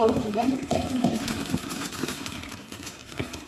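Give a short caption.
A plastic bag of salad leaves being opened and handled, with crinkling, clicks and light knocks on the counter.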